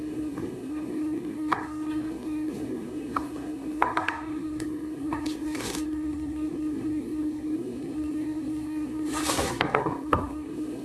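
Knife and banana pieces on a wooden cutting board: scattered taps, knocks and scrapes as sliced bananas are pushed off the board into a plastic container, with the loudest knock and scrape near the end. A steady low hum runs underneath.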